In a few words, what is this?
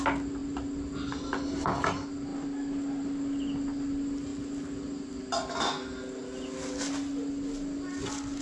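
rooster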